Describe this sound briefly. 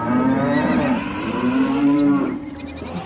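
Cattle mooing.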